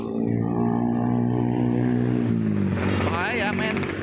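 A passing vehicle's engine: a steady note that drops in pitch about two and a half seconds in as the vehicle goes by.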